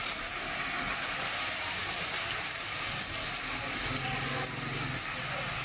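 Lechon (roast pork) chunks sizzling steadily in a hot pot with soy sauce, a continuous hissing crackle.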